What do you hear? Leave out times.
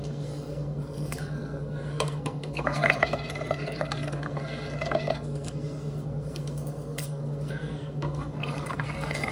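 Blowing through a straw into cups of soapy, paint-tinted water: bubbling gurgles in three bouts, one cup after another, as the foam rises over the rims.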